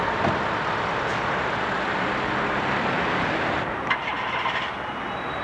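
Street traffic noise with cars driving past, and a short cluster of sharp clicks about four seconds in.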